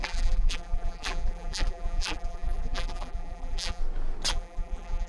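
A freshly sharpened knife slicing thin curls off the edge of a sheet of paper: a series of short, crisp cuts, about two a second, each stroke a quick papery hiss. The clean cuts show the razor-sharp edge.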